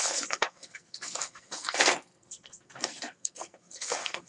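Rummaging through a bag and its packaged items: irregular rustling and crinkling with small clicks, loudest right at the start and again about two seconds in.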